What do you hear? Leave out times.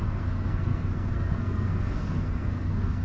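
Suzuki FX hatchback heard from inside the cabin while driven flat out near its top speed: a steady engine drone mixed with road and wind noise, with a thin, steady whine above it.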